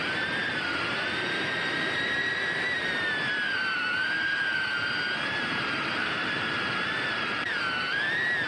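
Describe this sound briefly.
BetaFPV Beta95X V3 cinewhoop quadcopter's brushless motors whining in flight, the high pitch rising and dipping as the throttle changes.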